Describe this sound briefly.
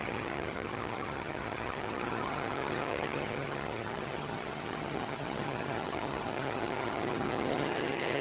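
Steady road traffic on a busy multi-lane street.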